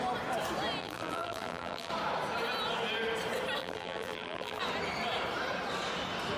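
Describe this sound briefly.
Badminton play on a wooden gym court: several sharp racket hits on the shuttlecock and sneakers squeaking, over background chatter in a large hall.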